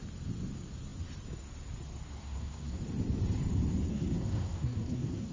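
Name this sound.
cricket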